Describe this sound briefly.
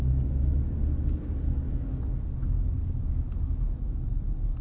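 Low, steady rumble of a car driving slowly, road and engine noise, with a few faint clicks.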